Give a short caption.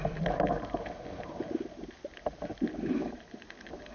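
Underwater noise heard through a camera's waterproof housing.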